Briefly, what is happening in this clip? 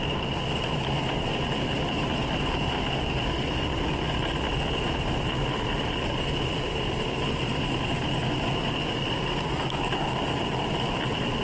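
Model railway freight train running along the track, heard from a wagon in the train: a steady rumble of wheels on rail with a constant high whine, and a few sharp clicks over rail joints and points.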